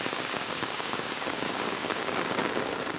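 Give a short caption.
Steady monsoon rain, a dense patter of drops falling on forest leaves and the trail.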